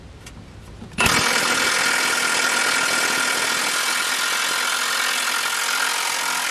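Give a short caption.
A few light knocks and clicks.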